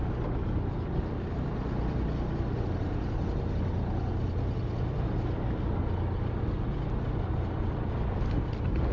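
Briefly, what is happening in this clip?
Fishing boat's engine running steadily, a constant low drone with an even hiss of wind and water over it.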